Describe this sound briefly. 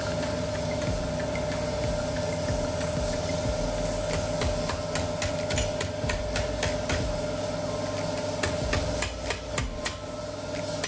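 Hand hammer striking sheet steel clamped in a bench vice, folding it over the vice jaws.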